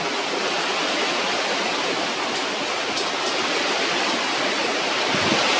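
Steady hiss of outdoor background noise, with a few faint ticks and no bird call.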